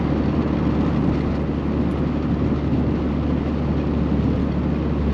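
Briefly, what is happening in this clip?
Cabin drone of a G23-swapped Honda Civic cruising at 2000 rpm in 5th gear: a steady, even engine hum with a deep low note. The drone comes from an exhaust leak at the V-band flange.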